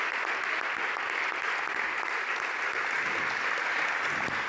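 Large audience applauding, with loud individual claps standing out over the first two and a half seconds before the clapping settles into an even wash.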